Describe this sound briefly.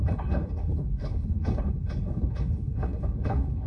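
Hand screwdriver turning a screw through a metal tube into a wooden cross piece.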